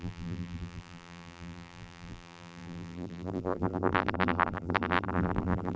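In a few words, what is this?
wind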